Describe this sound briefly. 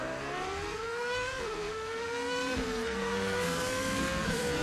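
Car engine accelerating hard through the gears, its pitch climbing steadily and dropping at each of three upshifts.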